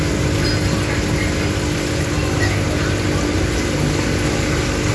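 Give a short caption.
Aquarium pump running.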